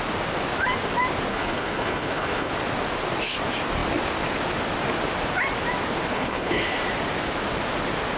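A cat making a few short, rising chirp-like calls, with a louder brief rustle or knock about halfway through, over a steady hiss.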